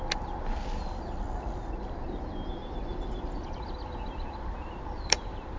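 Baitcasting reel clicking as it is worked for a pitch: one sharp click just after the start and a louder one about five seconds later, over a steady outdoor background with a few faint bird chirps.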